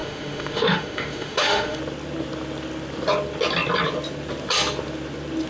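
Mini excavator's diesel engine running steadily as it digs, with several sharp metallic clanks from the bucket and arm linkage as it works the soil.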